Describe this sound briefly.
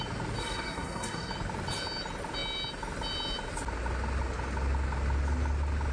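Mitsubishi Canter light truck's diesel engine running as the truck reverses, with its reversing alarm sounding short repeated beeping tones at several pitches.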